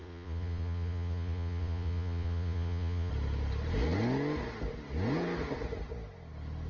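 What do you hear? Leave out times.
Porsche 911 Turbo S twin-turbo flat-six, stationary, revved with the sports exhaust on. It idles.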